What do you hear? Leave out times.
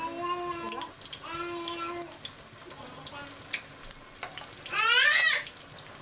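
Gram-flour batter dumplings deep-frying in hot oil with a steady crackling sizzle, and a spoon stirring them.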